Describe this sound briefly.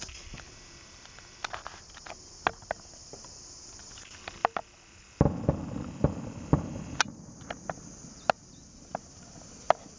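A steady, high-pitched drone of a summer insect chorus, broken by many short, sharp clicks scattered through it.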